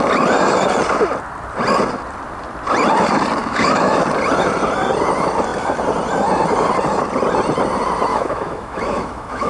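Brushless 1/10-scale RC monster truck driving on loose dirt, running on a 3S LiPo: bursts of electric motor whine and tyre scrabble as it accelerates, loudest about half a second in and again around three to four seconds in, settling to a steadier, fainter run.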